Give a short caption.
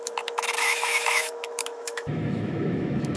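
Wooden block handled on a steel chip pan.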